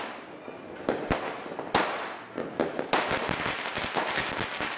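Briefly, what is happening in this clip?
Aerial fireworks going off overhead.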